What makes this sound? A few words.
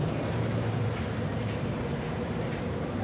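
light rail train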